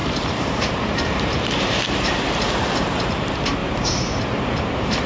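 Steady wind rumbling on the microphone over breaking surf, with light crinkles and ticks from plastic lure packets being handled.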